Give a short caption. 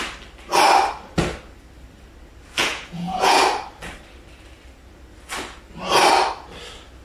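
A man breathing hard under exercise strain.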